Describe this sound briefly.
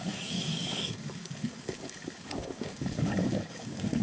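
Scuba diver's breathing through the regulator, heard underwater through the camera housing.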